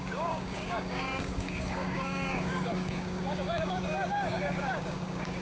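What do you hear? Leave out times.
Distant shouts and calls of players across a soccer field, short and unintelligible, over a steady low hum.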